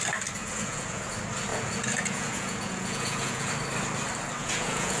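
A flat metal spatula clinking against a metal oil pot and an iron tawa while oil is spread on a paratha: one sharp clink about a third of a second in, a smaller one about two seconds in, and a faint one near the end, over a steady low background rumble.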